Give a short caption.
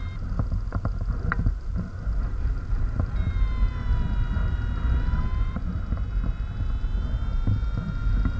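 Wind rushing over the microphone in flight under a paraglider.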